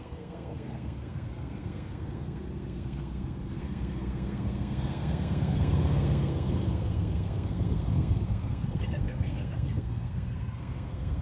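Street traffic: a motor vehicle's engine running and passing, loudest about halfway through, with voices in the background.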